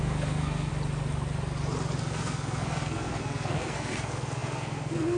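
Fast-flowing stream water rushing over a fishing net, with splashes as someone wades and steps through the shallows around two and a half to three and a half seconds in. A steady low hum runs underneath and stops near the end.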